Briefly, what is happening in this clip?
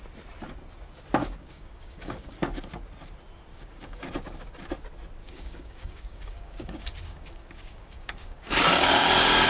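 A few light knocks of wood being handled.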